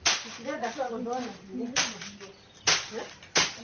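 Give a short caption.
A wooden stick beating a heap of dried bean plants on a tarp.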